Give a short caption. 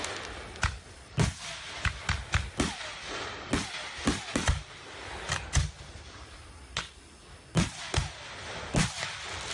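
Fireworks display: aerial shells launching and bursting in a long run of sharp bangs at uneven intervals, some in quick clusters.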